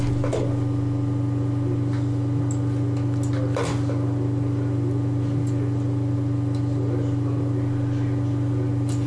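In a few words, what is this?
computer keyboard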